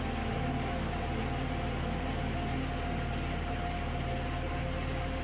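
Heavy rain pouring steadily onto corrugated metal roofs and palm foliage, a dense, even hiss, with a steady low hum and a few held tones underneath.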